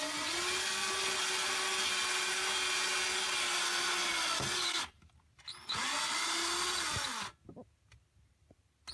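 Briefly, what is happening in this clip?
Power drill boring upward through the metal brace of the bumper.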